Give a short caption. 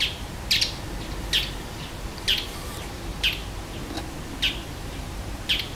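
Bull-headed shrike giving its autumn high-pitched call (takanaki).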